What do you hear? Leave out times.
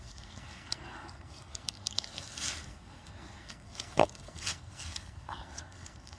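Hand garden trowel digging into soil: scattered scrapes and crunches of the blade working the earth.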